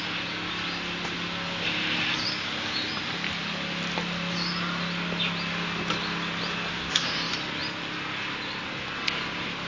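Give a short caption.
Outdoor ambience.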